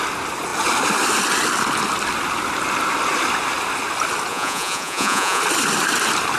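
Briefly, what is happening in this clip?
Sea surf washing up a beach.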